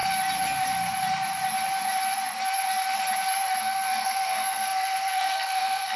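Metal lathe running with its large chuck spinning: a steady high whine over a constant hiss.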